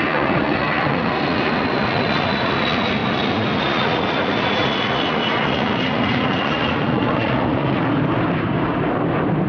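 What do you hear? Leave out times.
NATO Boeing E-3 Sentry's four TF33 turbofan engines on a low pass, one of them at idle.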